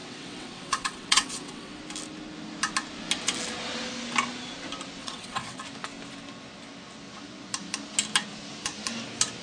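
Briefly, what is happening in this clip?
Ratchet of a long torque wrench clicking in short runs as the cylinder head bolts of a Jeep 4.0 straight-six are tightened in sequence. There are many sharp clicks throughout, separated by brief pauses.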